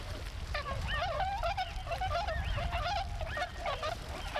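A flock of Bewick's swans calling continuously, many overlapping calls that bend up and down in pitch.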